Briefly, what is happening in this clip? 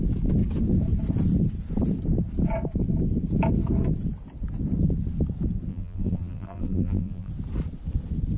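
Aluminium cooking pots and a metal lid being moved and set down on dirt, a string of knocks and scrapes over a continuous low rumble.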